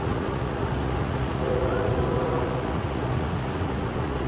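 Steady low rumble of engines and traffic, with a distant horn sounding once for a little over a second near the middle.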